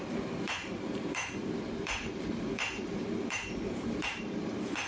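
Hand hammer striking the hot end of a steel round bar, cut from a Ford Transit axle, that stands upright in an anvil's hardie hole. Eight moderate blows at an even pace, about three every two seconds, each with a short metallic ring: the bar is being upset to set shoulders.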